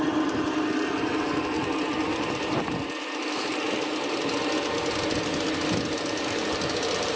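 G-scale model trains running on a garden railway, heard as a steady mechanical hum with a droning tone. The deepest rumble drops out briefly about two and a half seconds in.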